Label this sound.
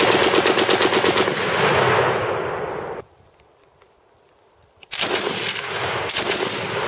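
machine gun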